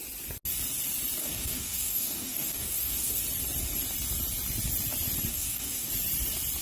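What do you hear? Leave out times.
Coleman propane camp grill hissing steadily.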